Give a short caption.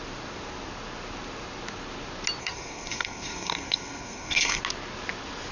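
A graphic novel handled close to the microphone: scattered sharp clicks, taps and short rustles of paper and cover, in a few clusters. A faint steady high-pitched tone runs underneath.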